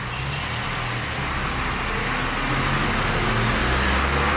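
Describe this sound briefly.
Street traffic going by.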